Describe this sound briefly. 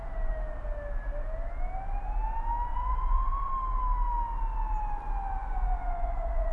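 An emergency vehicle's siren wailing.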